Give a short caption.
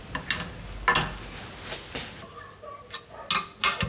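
Scattered light metallic clicks and ticks as steel spokes are handled and fitted into a motorcycle wheel's hub and rim.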